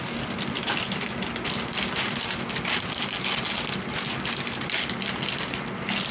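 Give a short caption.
Plastic zip-top bag crinkling and crackling irregularly as hands press and rub it flat over wet paper.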